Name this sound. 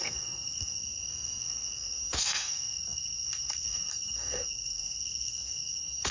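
rifle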